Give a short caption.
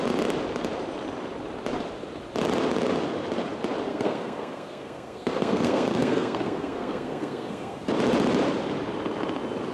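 Aerial fireworks display going off without pause: dense, rapid crackling and popping of shell bursts.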